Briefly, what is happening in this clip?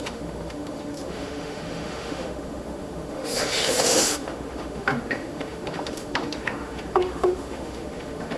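Close-miked eating sounds.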